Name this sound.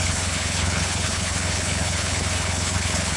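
diesel engine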